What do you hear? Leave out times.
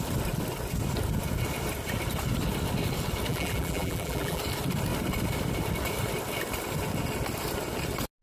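Gusty low rumble of wind and road noise on a microphone moving along with cyclists.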